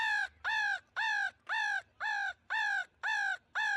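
A man imitating crow caws with his voice to call crows in: a quick, even string of eight loud "kaa" calls, about two a second, each falling slightly in pitch at its end.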